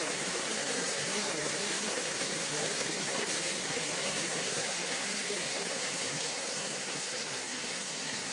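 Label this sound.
stream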